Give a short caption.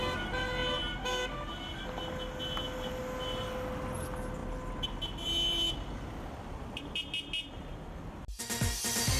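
Car horns honking as a convoy of cars drives slowly past.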